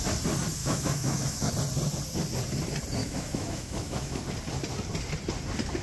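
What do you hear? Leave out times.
Pennsylvania Railroad B4a-class 0-6-0 steam switcher No. 643 running by close with a short train of passenger cars.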